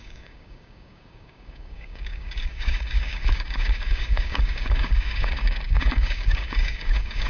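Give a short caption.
Running footsteps over sand and debris, picked up by a body-worn camera along with wind and rubbing on its microphone, with a few sharper knocks.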